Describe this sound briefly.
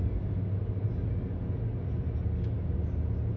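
Steady road and engine noise inside a car's cabin at highway speed, around 90 to 100 km/h: a continuous low rumble with a constant drone.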